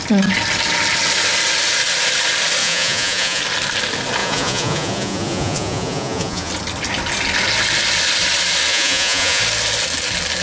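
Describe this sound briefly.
Rice noodles deep-frying in hot oil in a nonstick pot: a steady sizzling hiss of bubbling oil that swells and eases several times, with a few light clicks.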